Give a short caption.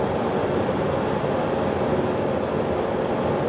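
Boeing 737 jet engine turning on its starter during a start attempt, a steady rumbling whine that does not rise in pitch: a hung start, with the engine stalled at about 50% N2 and not accelerating to idle.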